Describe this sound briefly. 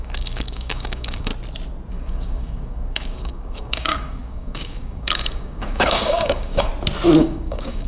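Small crystal rhinestones tipped from a folded paper tray into the compartments of a clear plastic organizer: paper rustling with tiny stones clicking and rattling, and sharper plastic clicks now and then.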